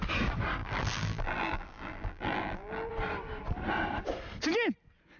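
Slowed-down slow-motion replay audio of a football game: players' voices stretched into long, low, drawn-out moans over a low rumbling noise. It cuts off abruptly about four and a half seconds in.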